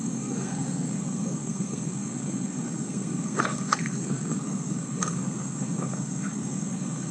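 A hand dipping into shallow ditch water, with a few short splashes and clicks about halfway through, over the low slosh of water around waders and a steady high insect drone.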